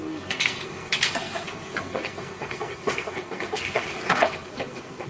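Irregular clattering and knocking, several sharp hits a second in uneven clusters, over a steady background noise.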